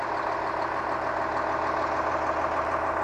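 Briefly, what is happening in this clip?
Cummins 8.3-litre ISC inline-six diesel of a Blue Bird All American bus idling steadily.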